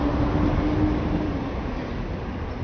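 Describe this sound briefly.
City street traffic.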